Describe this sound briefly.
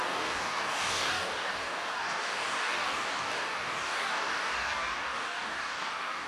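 Road traffic on a busy multi-lane city street: cars and motor scooters driving past close by, one after another, over a steady wash of road noise, with the hum of passing engines swelling and fading several times.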